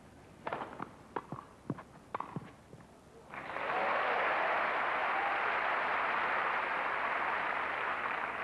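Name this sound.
tennis ball, applause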